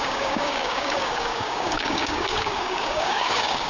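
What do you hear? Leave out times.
Scattered light clicks and knocks of climbing gear and boots against a tree as a saddle hunter comes down his rope, over a faint steady outdoor background.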